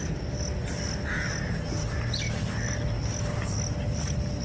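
Insect chirping in a steady high pulse, about two or three chirps a second, while a bird calls twice in the first half, over a low rumble.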